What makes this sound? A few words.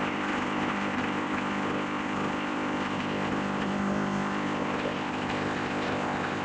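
lawn mower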